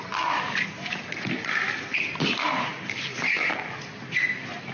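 Pickleball rally: paddles popping the hard plastic ball back and forth about once a second, with sneakers squeaking and scuffing on the hard court between shots.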